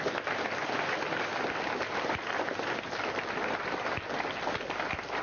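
Audience of schoolchildren applauding, a dense, steady clatter of many hands clapping.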